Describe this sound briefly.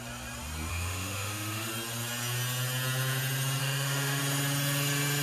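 Small bench grinder switched on.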